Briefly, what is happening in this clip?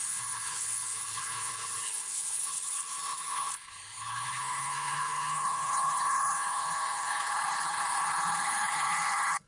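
Homemade disc sander's 775 DC motor running with a steady whine while the jaws of steel side-cutting pliers are ground against the sanding disc.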